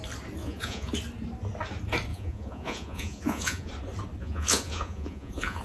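Close-up chewing of a forkful of lasagna: soft wet mouth smacks and small clicks, coming irregularly, over a faint low hum.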